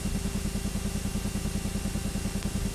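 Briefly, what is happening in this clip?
Film projector running.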